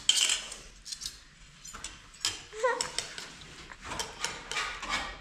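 Light clinks and scrapes of spoons on bowls and a pot as stew is served out, in a string of short sharp clicks, with one brief child's vocal sound about halfway through.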